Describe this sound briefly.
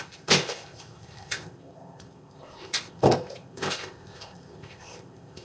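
Pliers working on electrical wire while a short appliance cable is being joined: a handful of sharp snaps and clicks.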